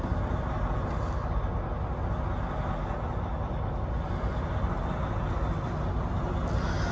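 Steady low rumble of an idling diesel semi truck, heard from inside the cab.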